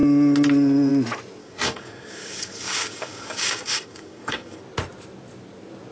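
A steady pitched hum with a rich, buzzy tone runs for about a second and a half and then stops. It is followed by a few sharp clicks and soft paper rustling as a paper instruction sheet is moved on a cutting mat.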